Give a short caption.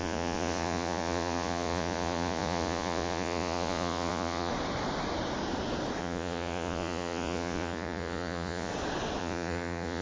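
Steady rush of river water pouring over a low concrete weir, with wind buffeting the microphone.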